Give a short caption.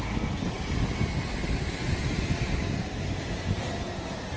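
Urban road traffic heard from a moving bicycle.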